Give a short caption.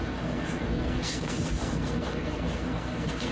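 A cardboard shipping box being opened and its contents handled: a sharp click.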